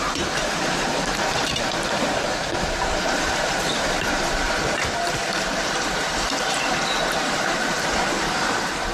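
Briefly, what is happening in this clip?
Scattered light clinks and taps of steel utensils against stainless-steel plates and bowls while food is served, about half a dozen spread out, one with a short metallic ring, over a steady background hiss.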